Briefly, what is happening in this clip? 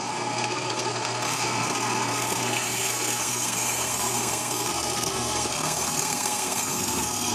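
Drill press running steadily with a 4 mm bit, boring the hotend bolt holes in a 3D-printed plastic extruder body.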